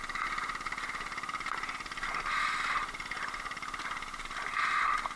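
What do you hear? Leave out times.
Double-bladed kayak paddle dipping into calm sea water.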